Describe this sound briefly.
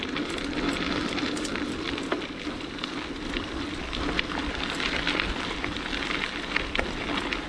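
Bicycle tyres rolling along a dirt forest track strewn with dry leaves: a steady crackling hiss full of small clicks, over a low rumble.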